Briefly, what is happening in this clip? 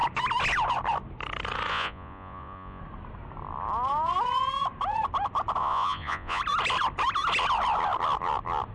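Male pink-necked green pigeon calling in two bouts, each opening with rising whistled notes that run into a fast string of notes.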